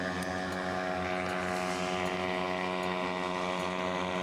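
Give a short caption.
Small two-horsepower outboard motor running steadily at speed, pushing a light inflatable boat across the water.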